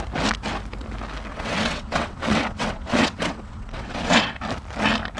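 A soap-soaked IKEA loofah squeezed and wrung by hand: repeated wet squelches, irregular, about one or two a second, with the crackle of lather.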